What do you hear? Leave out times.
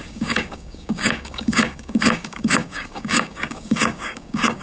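Kitchen knife chopping carrot rounds into strips on a wooden cutting board.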